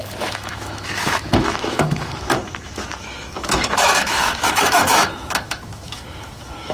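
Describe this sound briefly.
Metal clunks and rattles as the swing-away rear carrier and the rear door of a Toyota Troopcarrier are opened.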